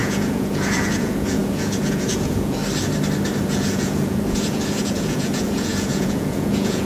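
Felt-tip marker writing on paper: faint, irregular scratchy strokes over a low steady hum.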